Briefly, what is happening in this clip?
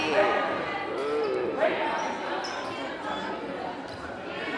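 Crowd voices and shouts echoing in a gymnasium during a basketball game, with a few sharp knocks of a basketball bouncing on the hardwood floor.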